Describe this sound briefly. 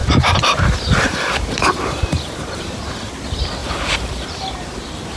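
A small dog panting.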